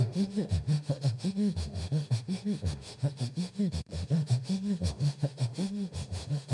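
A cappella vocal bass and mouth percussion into a microphone: a low, bouncing sung bass line under a steady beat of sharp clicks, fading out near the end. At the very start a held high sung note glides down and stops.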